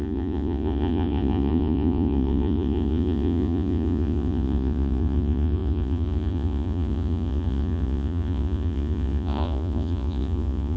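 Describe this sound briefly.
Cargo ship's engine giving a steady, deep throbbing rumble as it approaches across the water.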